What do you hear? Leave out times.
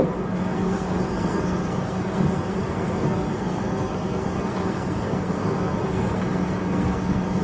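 Steady low mechanical hum.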